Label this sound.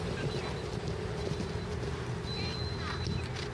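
horse hooves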